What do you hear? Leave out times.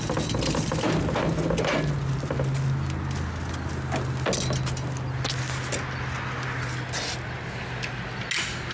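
Chevy Silverado pickup heard from inside the cab while driving: a steady low engine and road hum with scattered knocks and rattles.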